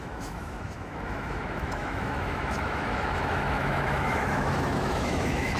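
A motor vehicle passing along the street, its noise building over several seconds, with a steady low engine hum in the middle.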